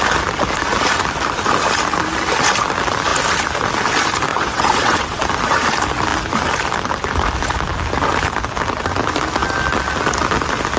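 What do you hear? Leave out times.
Steady rain falling on a flooded road, with regular footsteps splashing through shallow floodwater.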